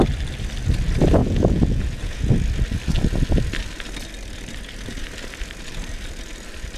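Mountain bike rolling fast down a rough gravel dirt road: tyre rumble with irregular knocks and rattles as it rides over stones, busiest in the first four seconds and easing after that.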